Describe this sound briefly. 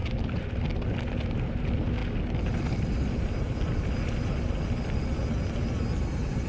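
Mountain-bike ride noise on a Scott Scale RC: wind buffets the microphone over the sound of tyres rolling on rough ground and the bike rattling constantly.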